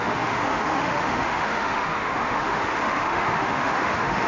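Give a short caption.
Steady roar of road traffic, with an electric train approaching along the track in the distance.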